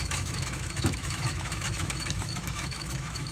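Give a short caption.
Mule-drawn wagon rolling over a gravel road: a steady crunching rumble of the wheels, with the rattle of the trace chains and harness.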